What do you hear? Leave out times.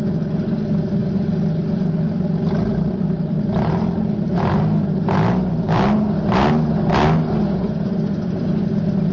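VAZ 2110 inline-four engine running through a straight-through exhaust muffler.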